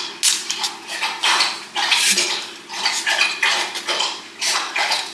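Dogs eating breakfast from their bowls: irregular clinks and clatters of food against the bowls.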